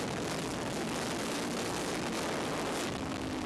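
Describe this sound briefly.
Ducati 1098 sportbike's L-twin engine running at highway speed.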